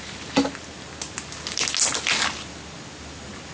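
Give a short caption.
Hands squishing, pressing and stretching clear slime, giving a string of sharp, separate wet pops and clicks as trapped air pockets burst.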